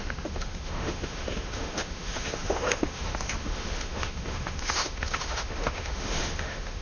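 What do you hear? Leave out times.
Close-miked chewing of a soft cream-filled bun, with many small wet mouth clicks scattered through.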